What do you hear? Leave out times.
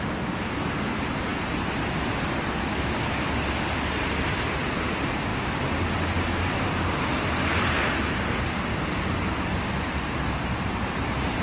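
Road traffic on wet asphalt: a steady hiss of tyres on the wet road with vehicles passing.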